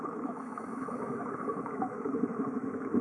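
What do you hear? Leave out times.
Underwater ambient noise picked up by a dive camera: a steady rushing hum.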